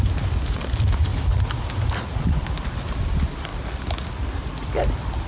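Horse's hooves walking on a soft dirt arena: faint, irregular dull thuds.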